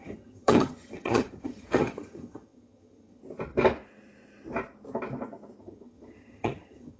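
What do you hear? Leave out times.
Irregular knocks, clicks and clatter of a plastic dishwasher drain hose and sink plumbing fittings being worked loose and handled inside a wooden sink base cabinet.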